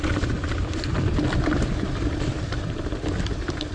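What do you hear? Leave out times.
Hardtail mountain bike rolling down a rocky dirt trail: steady tyre noise with frequent clicks and rattles as it goes over rocks and roots.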